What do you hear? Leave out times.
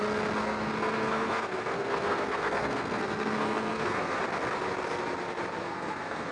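Kawasaki ZX-12R's inline-four engine revving up under hard acceleration.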